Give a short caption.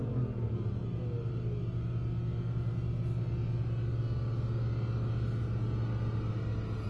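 BMW S55 twin-turbo straight-six doing a full-throttle dyno pull in fifth gear, heard from inside the cabin.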